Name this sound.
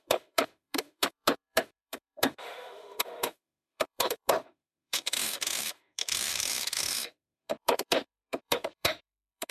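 magnetic balls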